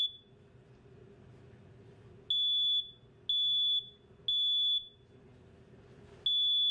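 Smoke alarm sounding while its test button is held: loud, high-pitched beeps about half a second long, in groups of three with a short pause between groups. This is the temporal-three evacuation pattern, described as a jarring sound meant to wake people at night.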